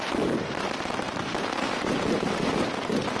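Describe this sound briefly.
Professional firework display: a continuous barrage of fireworks launching and bursting.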